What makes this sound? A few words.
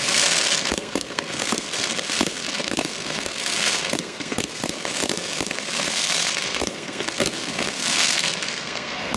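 fireworks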